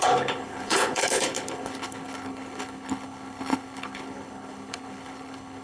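A plastic brush clattering against a ceramic washbasin as it is picked up from the basin's edge: one knock, then a quick rattle of several knocks. It is followed by two faint ticks over a steady low hum.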